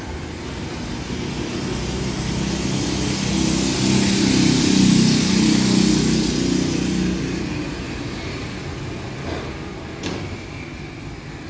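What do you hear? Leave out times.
A motor vehicle approaches and passes.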